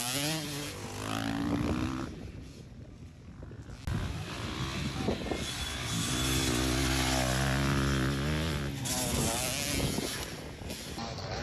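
Dirt bike engines revving up and falling back as the bikes ride past.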